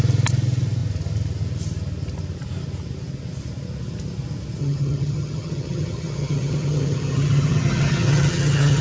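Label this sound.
engine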